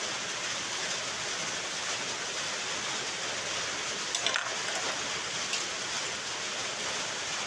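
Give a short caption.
Dishes being washed by hand in plastic basins of water: plates, enamel bowls and metal spoons clinking and splashing.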